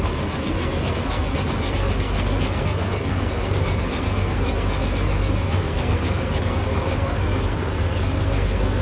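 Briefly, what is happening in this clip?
Coloured pencil scratching on paper in rapid back-and-forth strokes as an area is filled in.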